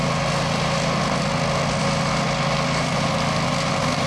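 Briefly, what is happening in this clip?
Grillo Climber 9.21 ride-on mower's engine running steadily under load while it mows long grass.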